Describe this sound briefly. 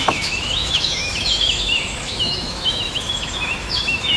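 Several birds singing and chirping continuously, many short high notes and trills overlapping, over a low steady background rumble.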